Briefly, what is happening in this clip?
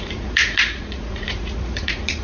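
Sharp clicks and clinks of a metal seafood cracker and pick working on a crab-leg shell.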